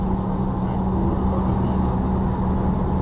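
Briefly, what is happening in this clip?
Car cabin noise at motorway speed: a steady engine drone over tyre and road rumble. It grows louder.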